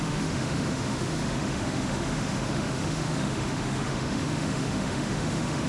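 Steady running of heavy machinery: a constant low hum under a dense hiss, unchanging in level.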